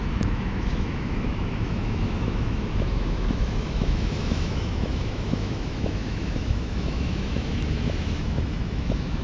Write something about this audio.
Soundscapes > Urban
20250513 0916 city walk phone microphone
atmophere, field, recording